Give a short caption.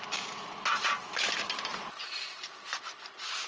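Plastic wrap and soft cooler bags crinkling and rustling as food is unpacked by hand.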